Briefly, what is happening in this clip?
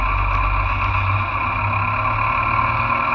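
Tractor engine running steadily as the tractor drives.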